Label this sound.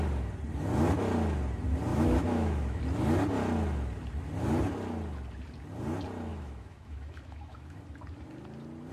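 bird, engine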